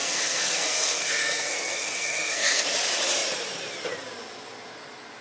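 Bosch sliding mitre saw running and crosscutting a 2-inch-thick maple board. About three and a half seconds in, the motor is released and the blade winds down, fading with a falling whine.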